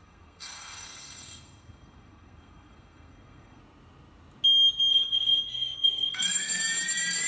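Short hiss of aerosol smoke-detector test spray about half a second in, then a rapid series of high-pitched alarm beeps about four and a half seconds in. Near the end a louder siren tone takes over, rising in pitch and repeating: the wireless fire alarm system going into alarm after the detector senses the test smoke.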